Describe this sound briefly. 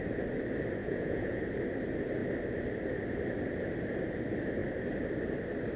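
Mountain stream running steadily over rocks into a pool: a constant rushing of water.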